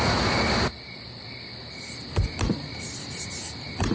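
Crickets chirping in a steady night chorus, cutting off abruptly about a second in. Then a quiet room with two quick clicks of laptop keys.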